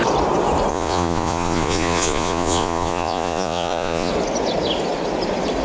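A person wading through a shallow, stony river: water splashing and gurgling around the legs over the steady rush of the current.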